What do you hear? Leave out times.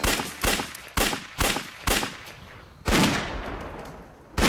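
Gunfire: a quick string of shots.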